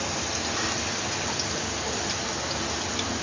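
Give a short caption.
Potato fries sizzling steadily as they deep-fry in hot oil, with scattered small pops.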